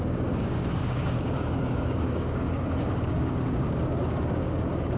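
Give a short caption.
CLAAS Mercator 50 combine harvester running at work harvesting wheat, its engine and threshing machinery making a loud, steady mechanical din heard from the open operator's platform.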